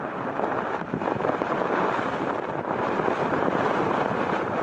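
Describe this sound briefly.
Strong storm wind blasting across the microphone: a dense, crackling rush that barely lets up.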